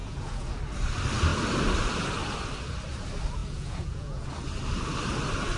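Beach ambience: small waves washing onto the sand, swelling about a second in and again near the end, over a low rumble of wind on the microphone.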